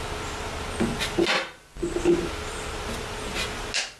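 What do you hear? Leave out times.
Steel wrench clinking against a fitting on a hydraulic lift pump's metal valve block as it is tightened and reset between turns.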